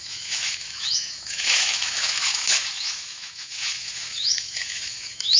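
Footsteps and brushing through dry leaves and undergrowth, with one sharp crack about two and a half seconds in, the loudest sound. Over it a bird repeats a short rising chirp every second or two, against a steady high hiss of insects.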